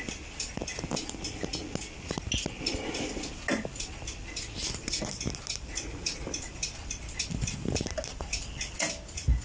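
Pioneer PL-570X full-automatic turntable's auto-start mechanism working: faint irregular mechanical clicks and ticks as the tonearm lifts and swings over the spinning record, a few sharper clicks, and a low thump as the stylus sets down in the lead-in groove.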